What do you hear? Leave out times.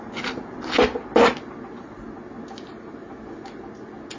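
Handling a flexible drill-shaft extension with a keyless chuck.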